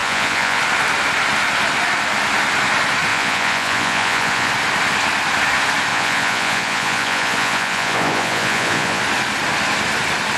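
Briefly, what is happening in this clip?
Heavy rain mixed with hail pouring down in a steady hiss.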